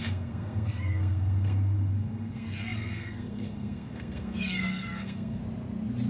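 Domestic cat meowing twice, high-pitched and wavering, about two and a half and four and a half seconds in, with a few shorter high calls around them. Under it runs a steady low hum that swells briefly near the start, with scattered light clicks.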